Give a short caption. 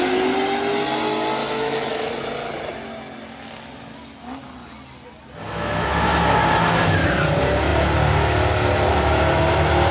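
Drag-racing cars' engines at full throttle.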